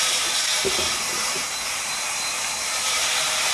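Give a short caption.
Steady rushing hum of an electric shop fan running.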